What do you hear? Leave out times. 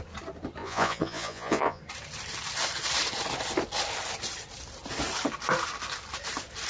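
Plastic bag rustling and crinkling as it is pulled off a boxed subwoofer.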